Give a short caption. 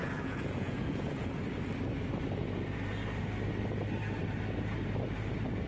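Vehicle engine running with road noise and wind buffeting the microphone, heard aboard a moving vehicle in traffic.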